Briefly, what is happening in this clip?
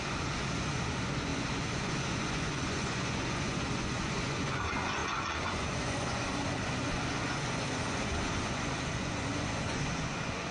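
Excavator diesel engine running steadily under load.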